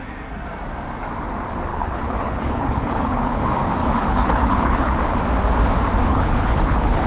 C. Francisco I. Madero, Centro, León, Gto., Mexico - Caminando por la calle Madero.
Walking down Madero street.
From Zaragoza street to Donato Guerra street.
I made this recording on march 29th, 2022, at 6:00 p.m.
I used a Tascam DR-05X with its built-in microphones and a Tascam WS-11 windshield.
Original Recording:
Type: Stereo
Esta grabación la hice el 29 de marzo de 2022 a las 18:00 horas.